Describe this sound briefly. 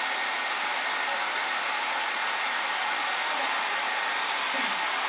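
Handheld hair dryer running steadily, blowing hot air onto crayons glued along the edge of a canvas to melt the wax.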